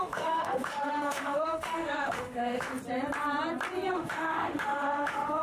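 A group of women singing a Pahari Krishna bhajan together, kept in time by steady hand clapping at about two claps a second.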